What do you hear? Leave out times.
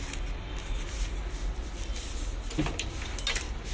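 Scattered small clicks and knocks of a blocked plastic spectacle lens being handled and clamped into the chuck of an automatic lens edging machine, over a low steady hum.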